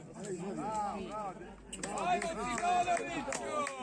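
Several voices shouting and calling out during a football match, overlapping one another. In the second half comes a quick run of sharp taps and knocks.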